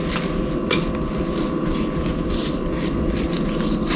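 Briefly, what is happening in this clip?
Crisp rustling and crinkling of fresh lettuce leaves handled with nitrile-gloved hands, picked from a bowl and laid onto tortillas.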